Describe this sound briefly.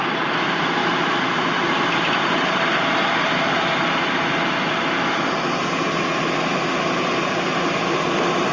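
Combine harvester running steadily while its unloading auger pours threshed wheat from the grain tank into a trailer: a dense, even machine drone of engine and working mechanisms.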